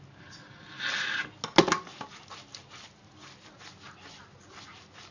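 Short spray of water from a salon shampoo-basin hand shower, then a couple of sharp knocks as the shower head is handled and put down. After that, soft rubbing of lathered hair under the fingers during the scalp scrub.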